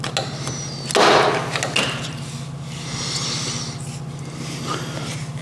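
Roof trim strip being pulled off a Subaru WRX STI, its retaining clips letting go with a sharp snap about a second in and a smaller one just after, then a soft scraping as the strip peels up. A low steady hum underneath.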